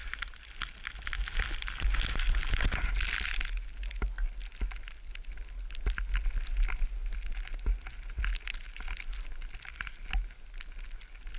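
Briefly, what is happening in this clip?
Skis scraping and crunching over snow in a dense run of crackles, over a low wind rumble on the camera.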